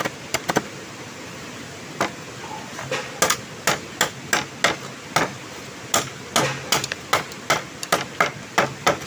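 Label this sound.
machete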